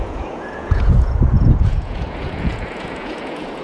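Wind buffeting the microphone over the steady rush of a fast-running river, with a heavier gust about a second in that lasts about a second.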